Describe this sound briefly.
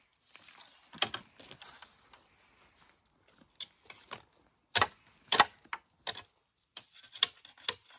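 Machete blows on a bamboo pole: a couple of loud knocks.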